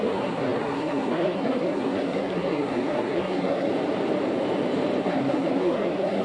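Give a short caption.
MTR M-Train electric multiple unit running out of an underground station platform.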